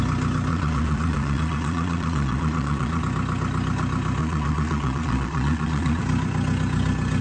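A vehicle engine running steadily at an even speed, with a fast, regular firing pulse.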